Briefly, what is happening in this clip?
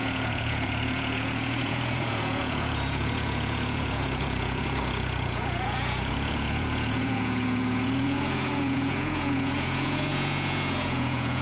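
Diesel tractor engine running steadily under load as its front-end loader digs into soil, the engine note rising and falling a little as the bucket works.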